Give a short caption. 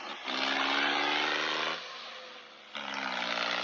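John Deere tractor's diesel engine running hard at high revs, pouring black smoke under heavy load.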